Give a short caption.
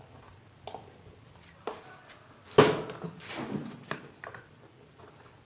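Scattered knocks and clicks of small PVC pipe pieces being handled and pressed onto a board as they are glued together.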